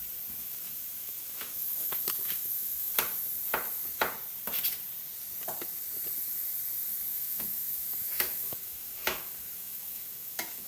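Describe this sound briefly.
Chopped onions frying in a pan with a steady sizzle, and irregular sharp knocks of a knife cutting potato against a plastic cutting board.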